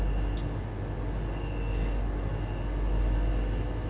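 Steady low background rumble, with a faint click about half a second in.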